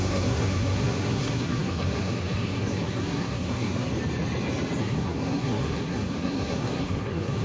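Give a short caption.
CSX freight train of tank cars, boxcars and gondolas rolling past: a steady loud clatter and rumble of wheels on the rails.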